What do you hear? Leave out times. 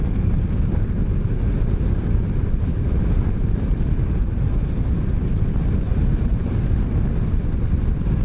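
Steady, loud wind rush buffeting the microphone while riding a Kymco 500cc maxi-scooter at highway speed, heaviest in the low end. The scooter's engine and the tyres run underneath it.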